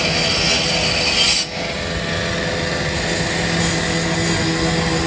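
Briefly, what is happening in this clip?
Handheld rotary cut-off saw running and cutting into a burned car's sheet metal, giving a continuous grinding whine.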